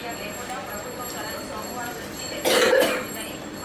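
A child coughs once, loudly and briefly, about three seconds in, over quiet chatter.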